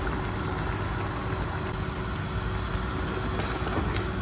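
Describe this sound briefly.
Steady low mechanical kitchen hum around a pot of curry cooking on the stove.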